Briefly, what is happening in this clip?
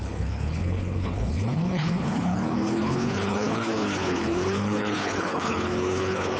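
Chevrolet Corvette V8 idling.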